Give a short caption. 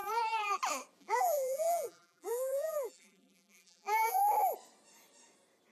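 Baby cooing and squealing: several drawn-out, high-pitched vocal sounds whose pitch slides up and down, separated by short pauses.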